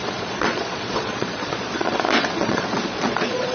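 A plastic toy gun being unpacked by hand from its cardboard packaging. Light handling rustle with two sharp plastic clicks, one just under half a second in and a slightly louder one about halfway through.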